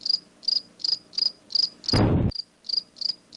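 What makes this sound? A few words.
cricket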